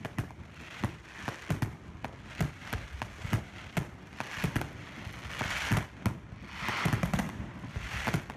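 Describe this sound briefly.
Aerial firework display.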